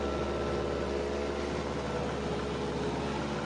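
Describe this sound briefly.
Small portable gasoline generator running steadily while powering a lit light bulb, the engine freshly restored and fitted with a new carburettor.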